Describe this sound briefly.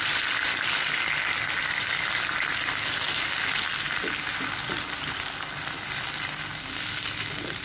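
Grated tomato and garlic sizzling in olive oil in a nonstick frying pan while being stirred with a wooden spoon.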